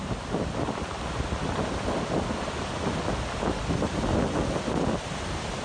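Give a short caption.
Rough sea surf breaking and rushing up over sand and pebbles beside a wooden groyne, in a steady wash with repeated surges. Wind buffets the microphone with a deep rumble.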